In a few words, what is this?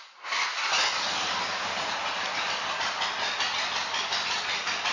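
motorcycle engine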